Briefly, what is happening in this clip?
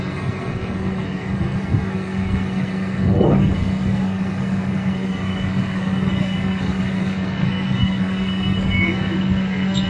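Lonking crawler excavator's diesel engine running steadily while the machine tracks and works its boom, the hydraulics and tracks adding a faint high squeal.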